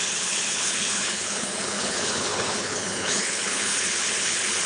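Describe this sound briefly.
Angle drill with a 180-grit sanding disc running and sanding a wooden workpiece as it spins on a lathe, over the rush of the dust extraction. The drill's whine shifts in pitch a few times.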